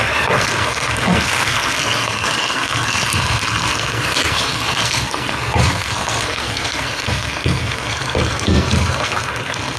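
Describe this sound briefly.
Chicken breast fillets sizzling in a hot frying pan, a steady hiss, with a few short clicks and knocks as they are laid in and moved about with a fork.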